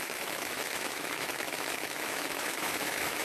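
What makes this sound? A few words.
rain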